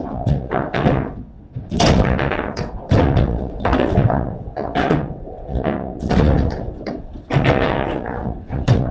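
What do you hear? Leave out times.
Table football (foosball) game in play: sharp, irregular knocks and clacks of the ball.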